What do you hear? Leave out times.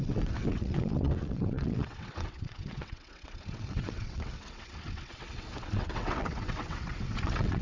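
Rocky Mountain 790 MSL mountain bike riding down a rough, rocky dirt trail: tyres crunching over loose stones and dirt, with the chain and bike rattling over bumps.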